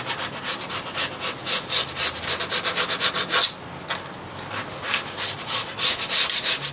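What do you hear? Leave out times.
Hand file rasping along the steel edge of an old Japanese saw blade used as a card scraper, in quick repeated strokes that pause briefly a few times. The filing takes off the old hook and squares the edge before a new one is burnished.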